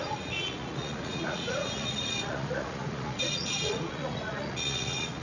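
Busy city motorbike traffic running steadily, with horns honking several times: short toots and one held for about two seconds. Indistinct voices in the street.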